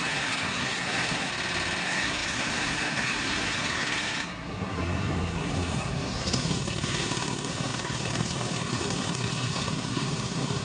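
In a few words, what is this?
jackhammer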